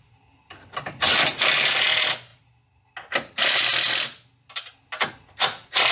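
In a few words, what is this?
impact wrench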